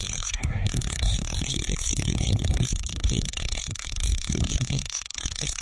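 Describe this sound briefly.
Fishing reel cranked steadily, its gears whirring, as a bottom line is wound in to check the bait.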